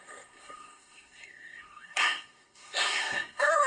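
A woman bursting into laughter: a single sharp slap about two seconds in, a breathy gasp, then a loud high-pitched held laugh near the end.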